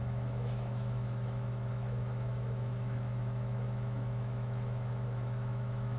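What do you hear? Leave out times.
A steady low electric hum with a stack of even overtones, like a motor or fan running, holding the same level throughout.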